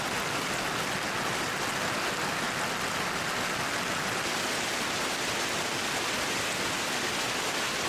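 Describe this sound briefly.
Large hail and heavy rain pelting down, a dense, steady noise.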